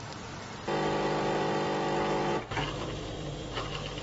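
Pump of a Magimix capsule coffee machine buzzing steadily for under two seconds as it brews coffee into a mug, then cutting off suddenly. A fainter hum and a couple of light clicks follow.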